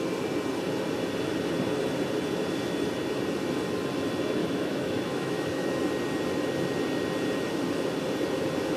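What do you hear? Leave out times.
Steady, high turbine whine of an AH-64D Apache Longbow helicopter on the ground, holding several fixed tones over a rushing noise.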